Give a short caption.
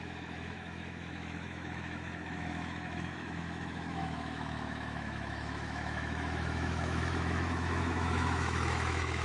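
Massey Ferguson 245 DI tractor's three-cylinder diesel engine running steadily under load while its cage wheels churn through a flooded paddy field.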